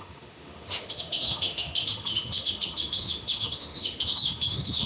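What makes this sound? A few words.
animal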